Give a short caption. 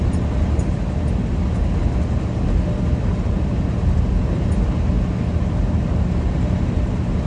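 Steady engine and road noise inside a semi-truck cab at highway speed, heaviest in the low end, with a faint tick or two.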